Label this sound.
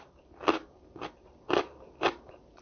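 chewing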